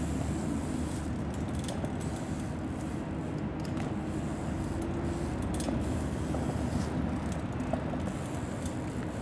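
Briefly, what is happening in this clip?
Steady rumble of road traffic, with a few sharp clicks scattered through it.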